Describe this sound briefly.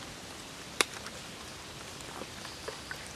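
Outdoor forest ambience.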